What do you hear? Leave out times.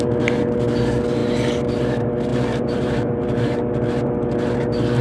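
Brastemp BWK12 top-loading washing machine running with its lid locked and the basket spinning: a steady motor hum over an even whirr.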